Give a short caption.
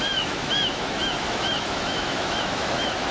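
Ocean surf breaking and washing steadily, with wind buffeting the microphone.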